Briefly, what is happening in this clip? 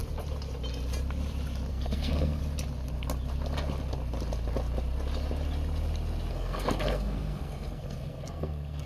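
A 4x4's engine running at low speed, its low hum rising and easing off a few times, with scattered crunches and clicks from tyres on rock and gravel.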